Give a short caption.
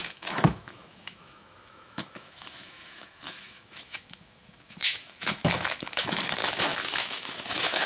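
Plastic shrink wrap being slit and torn off an iPad mini's cardboard box, crinkling.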